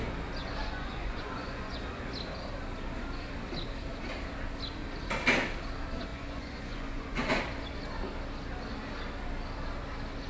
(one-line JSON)
{"title": "Binhai 1st Rd., Gushan Dist. - At the intersection", "date": "2014-05-14 13:59:00", "description": "At the intersection, Very hot weather, Traffic Sound", "latitude": "22.62", "longitude": "120.27", "altitude": "8", "timezone": "Asia/Taipei"}